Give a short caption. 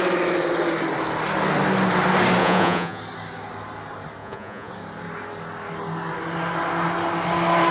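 Historic formula racing car engines at speed: a car passing close by.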